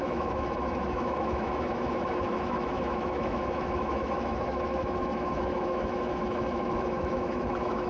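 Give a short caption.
Drill press motor running steadily while pilot holes are drilled through a metal hinge bracket. A few sharp clicks.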